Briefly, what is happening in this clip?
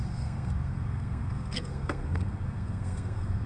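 A steady low engine rumble from a running motor.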